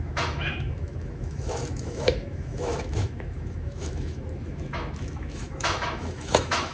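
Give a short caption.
Capuchin monkey scrubbing the inside of a plastic baby bottle with a bottle brush: faint, scattered scrapes and light clicks.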